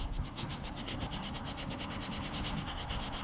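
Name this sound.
hand sanding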